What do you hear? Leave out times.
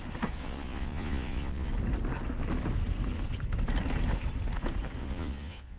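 Mountain bike descending a rough dirt forest trail: tyres running over dirt and stones, and the bike rattling with frequent knocks from the rough ground, under heavy wind rumble on the camera microphone.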